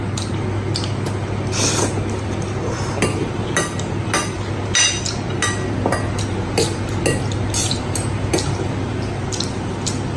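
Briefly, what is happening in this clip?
Metal fork and spoon clinking and scraping against a ceramic bowl while spaghetti is twirled and eaten: many short sharp clinks, some ringing briefly.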